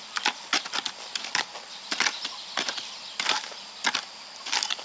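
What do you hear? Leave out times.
Hand hoes chopping into soil and weeds.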